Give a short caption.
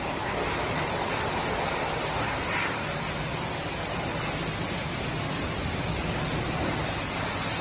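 High-pressure car-wash wand spraying water onto a minivan's wheel and body: a steady hiss of spray that rises and falls slightly as the jet moves.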